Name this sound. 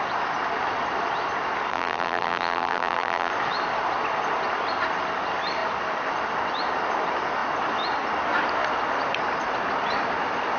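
bird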